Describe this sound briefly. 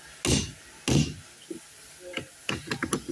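Hand tools working on a Toyota Land Cruiser power steering box: scattered metal clinks and knocks.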